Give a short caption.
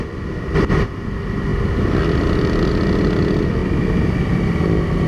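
Sport motorcycle engine running at road speed, heard from on the bike.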